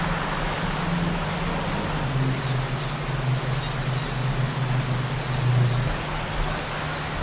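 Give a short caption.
A steady low engine or motor hum over an even rushing noise.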